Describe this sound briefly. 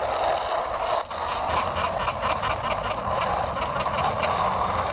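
Small plastic toy scooter pushed by hand along concrete, its wheels and little gear mechanism whirring steadily with a fast ratcheting clatter.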